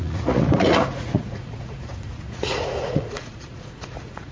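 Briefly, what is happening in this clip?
Small plastic toys and doll clothes being handled and sorted: rustling and light clicks.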